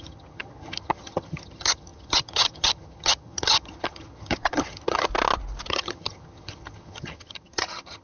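Irregular metallic clicks and clinks of hand tools and fasteners on a bare engine block while parts are being removed, with a longer rasping sound about five seconds in.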